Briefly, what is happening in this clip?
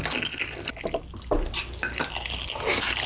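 Close-miked eating of sauce-coated stir-fried instant noodles: wet slurping, chewing and sticky smacking, with chopsticks lifting and stirring the noodles, as a continuous run of small wet clicks and smacks.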